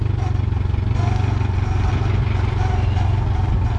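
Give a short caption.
Komatsu forklift engine running steadily as the forklift drives slowly under load.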